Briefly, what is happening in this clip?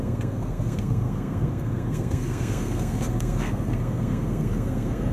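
Car engine running steadily, heard from inside the cabin as a constant low hum, with a few scattered sharp knocks and thumps.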